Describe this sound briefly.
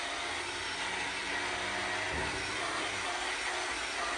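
Steady hiss and hum of a rotary milking parlour's vacuum and milking machinery.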